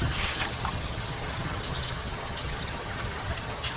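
Onions frying in oil and butter in a hot pan: a steady sizzle with a few faint ticks.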